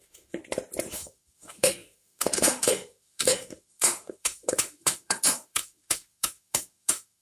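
Wooden mathu (masher) pounding peeled boiled tomatoes in a pot: short knocks and squelches, irregular at first, then settling into about three strokes a second. The tomatoes are being crushed into a pulp.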